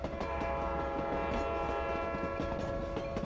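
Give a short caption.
Train running on rails, its wheels clattering with many sharp clicks over a steady deep rumble.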